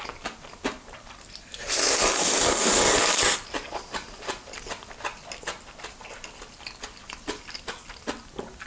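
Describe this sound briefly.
A person slurping instant ramyeon noodles in loud, noisy pulls.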